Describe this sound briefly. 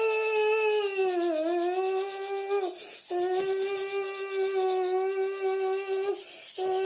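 A child's voice holds three long, steady notes on about the same pitch.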